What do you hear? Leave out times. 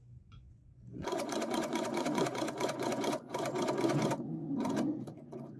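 Long-arm leather sewing machine stitching a bag's handle strap.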